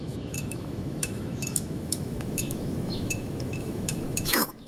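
Chopsticks clinking against a ceramic bowl in quick, irregular taps as someone eats hurriedly, over a low steady background rumble, with one louder brief swish about four and a half seconds in.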